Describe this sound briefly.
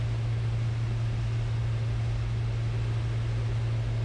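Boat engine running at steady cruising speed across open water, a constant low hum under wind and water rush.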